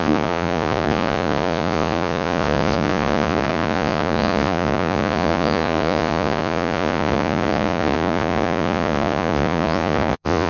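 Steady rushing noise of surf breaking against the rocky shore below, with a brief gap of silence near the end where the recording cuts.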